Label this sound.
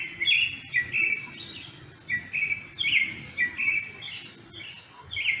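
birdsong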